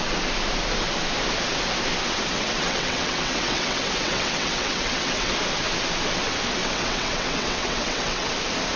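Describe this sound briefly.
Salt Creek Falls, a 286-foot single-drop waterfall, giving a steady, even rush of falling water heard from the overlook above the plunge pool.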